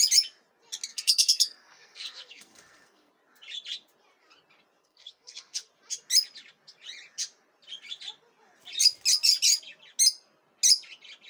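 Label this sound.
lovebird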